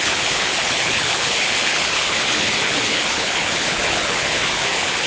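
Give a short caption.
Torrential rain pouring down in strong wind: a steady, dense hiss.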